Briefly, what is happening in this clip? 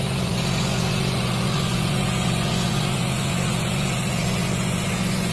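John Deere 5050 D tractor's three-cylinder diesel engine running steadily under load while pulling a fully loaded trolley, growing gradually louder as it approaches and passes close by.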